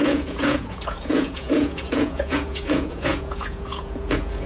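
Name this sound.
ice chewing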